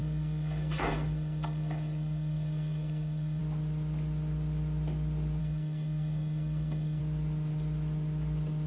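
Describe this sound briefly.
Steady low electrical hum with a deeper rumble beneath it.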